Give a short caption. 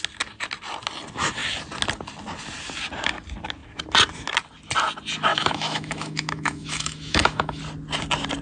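Clear plastic model case and its foam insert being handled as an N scale model locomotive is unpacked: irregular scraping, rustling and sharp clicks of plastic and foam.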